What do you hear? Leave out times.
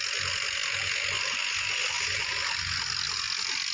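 Wheat thresher running under power from a Belarus 510 tractor's diesel engine: a steady loud rush and hiss of threshing straw and chaff over a low, even engine throb.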